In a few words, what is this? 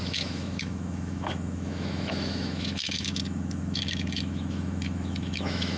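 hand tools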